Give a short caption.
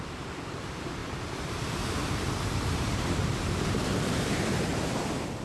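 Ocean surf.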